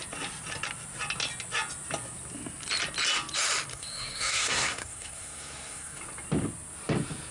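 Recoil starter pulley and its ratchet dogs being worked loose and pulled out of a Briggs & Stratton starter housing by hand: a run of small plastic-and-metal clicks, louder scraping rattles about two and a half to four and a half seconds in, then two dull knocks.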